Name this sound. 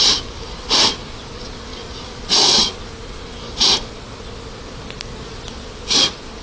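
breath puffs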